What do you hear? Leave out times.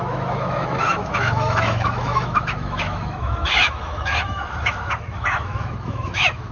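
A flock of chickens clucking and squawking.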